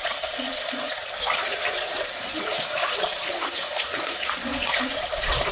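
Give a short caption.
Meat sizzling on a grill.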